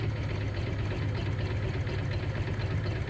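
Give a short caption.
Honda PCX scooter's single-cylinder four-stroke engine idling steadily. It is running again after a no-start, which the owner suspects comes from a faulty ECU cable connector.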